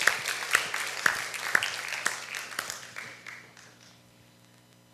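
Congregation applauding, with individual claps clearly separate, thinning out and dying away about three and a half seconds in.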